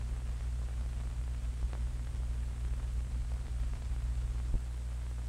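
Steady low hum and hiss of an old 16mm film's optical soundtrack between narration, with a faint pop about two seconds in and another near the end.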